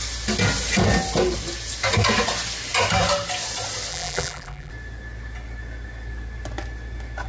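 Water running with pots and utensils clattering, several sharp knocks over the hiss; the water stops suddenly about four seconds in.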